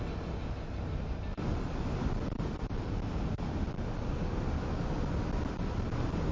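Yamaha MT-07 motorcycle on the move: its parallel-twin engine running steadily under wind rush on the microphone, getting louder about a second in.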